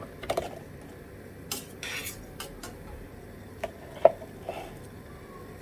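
A stainless mesh skimmer knocking and scraping against a plastic colander while it shifts a block of blanched tofu: scattered light clicks and knocks, the sharpest a little past the middle.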